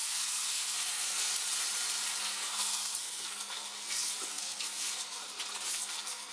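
Tomato sauce poured from a can into hot oil with fried onions and spices, sizzling and spattering in the pan, the sizzle fading gradually as the sauce goes in, with a wooden spoon stirring.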